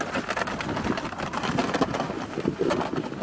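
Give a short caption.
A plastic gear sled dragged over snow-covered ice, with irregular scraping and crunching.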